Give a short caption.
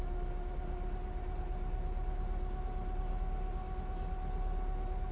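1929 Leyland Lion bus driving along at a steady pace, heard from inside the saloon: a steady engine rumble with a steady whine above it that holds nearly the same pitch throughout.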